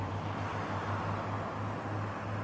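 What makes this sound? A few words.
road traffic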